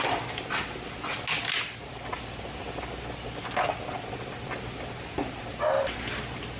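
Plastic food container handled over a metal pot: a few sharp clicks and knocks of the lid and tub as leftover rice is tipped into the pot.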